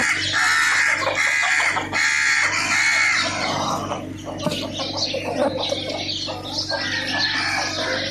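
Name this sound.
house sparrow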